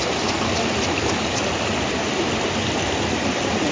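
Shallow mountain stream running over rocks below a small waterfall: a steady rush of water.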